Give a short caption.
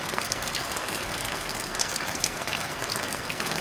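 Steady rain falling, with many individual drops ticking sharply on a hard surface over an even hiss.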